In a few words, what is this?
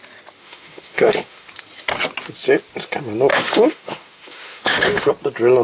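electric drill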